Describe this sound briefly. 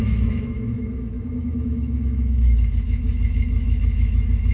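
1997 Chevy Silverado's 305 small-block V8 running through shorty headers and a Gibson MWA muffler.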